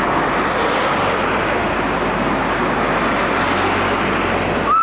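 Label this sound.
train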